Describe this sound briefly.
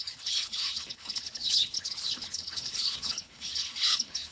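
A flock of zebra finches, most of them white, chirping continuously in a dense chatter of short, high calls.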